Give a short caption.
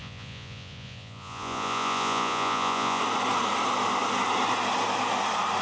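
Agcostar 8360 tractor's Cummins 14-litre diesel working under load while pulling a wide vertical tillage tool.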